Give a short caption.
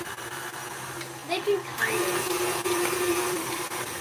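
KitchenAid tilt-head stand mixer motor running steadily while its beater mixes food colouring into a bowl of cream cheese buttercream.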